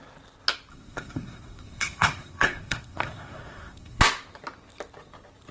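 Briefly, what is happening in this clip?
Plastic snap-fit clips of a WD Elements 2.5-inch USB hard disk enclosure clicking loose as the case halves are pried and squeezed apart by hand: a string of sharp plastic clicks.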